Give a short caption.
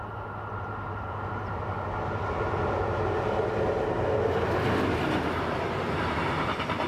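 Express passenger train passing over a level crossing, its wheels clattering on the rails.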